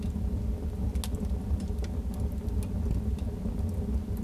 Sound effects > Natural elements and explosions
The fire in the oven. Recorded on the zoom H1n recorder